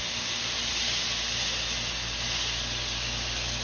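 Smashed beef burger patties sizzling steadily on a hot Blackstone flat-top griddle.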